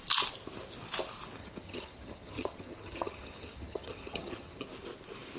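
Saltine crackers being bitten into and chewed: two sharp, loud crunches at the very start, then softer, scattered crunching that thins out.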